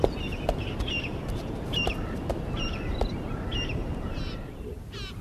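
Outdoor bird ambience: small birds chirping over and over in short high calls, with a quick trill near the end. A few faint ticks sound now and then.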